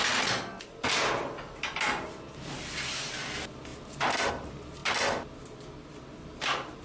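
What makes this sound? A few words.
smoker grate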